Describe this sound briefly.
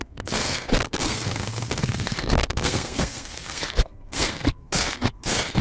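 Airy, frothy pink slime crackling as it is pressed and poked with a small metal tool and fingertips, its trapped air bubbles popping.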